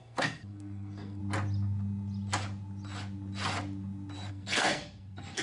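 Cordless drill/driver run in short bursts to tighten the bolts on the radiator's upper mounting brackets, with the longest and loudest burst near the end. A steady low hum runs underneath.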